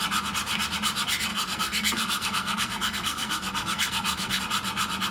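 Edge of an old saw blade scraping across a spinning copper faceting lap, scoring erratic scratch marks to texture the surface for polishing: a rasping scrape that pulses rapidly and evenly, over the machine's steady low motor hum.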